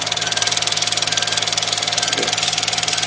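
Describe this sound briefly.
Elmo SC-18 Super 8 sound film projector running with film threaded: a steady motor hum under a fast, even clatter from the film transport.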